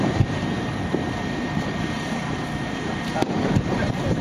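Fireworks shells bursting in the sky with a few sharp bangs, about half a second in and again around three and a half and four seconds. Under them runs the steady noise of a crowd's voices.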